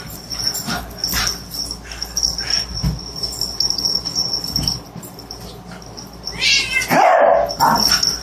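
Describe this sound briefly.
Beagle and cat play-fighting: scuffling and knocks on the rug and floor, with short cries, barks and growls from the animals.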